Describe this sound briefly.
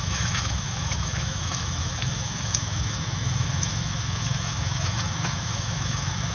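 Outdoor forest ambience: a steady high-pitched whine over a low rumble, with scattered faint clicks and rustles from the dry leaf litter where the macaques sit eating.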